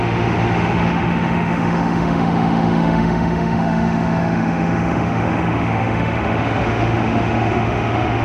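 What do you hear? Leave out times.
New Holland farm tractor's diesel engine running steadily under load, driving a rotavator whose blades churn through the soil.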